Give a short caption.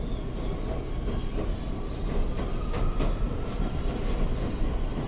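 Inside an R179 subway car running at speed: a steady loud rumble of wheels on the rails with rhythmic clicking over rail joints.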